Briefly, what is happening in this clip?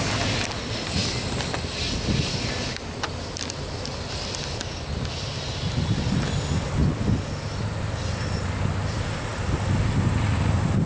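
Diesel locomotive hauling a passenger train: the engine rumbles louder as it nears, and the wheels squeal on a curve.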